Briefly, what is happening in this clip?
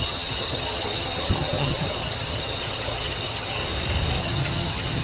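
Crickets trilling in a faint, steady high-pitched drone, with a few soft low rumbles coming and going.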